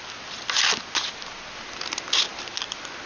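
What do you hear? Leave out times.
Small scissors cutting through several fused layers of fantasy film, a thin iridescent plastic film: a few separate crisp snips.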